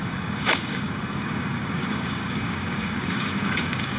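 Golf wedge striking the ball on a fairway approach shot: one crisp, sharp click about three-quarters of a second in, over a faint steady outdoor background.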